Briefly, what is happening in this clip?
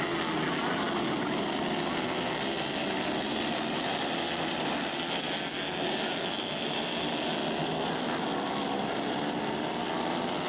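Racing kart engines running hard, their pitch rising and falling continuously as the karts lap the track. Several kart engines overlap at once.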